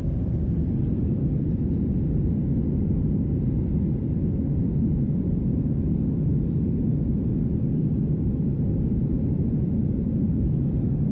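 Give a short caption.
Steady low roar inside a jet airliner's cabin at cruise: engine and airflow noise, even and unchanging throughout.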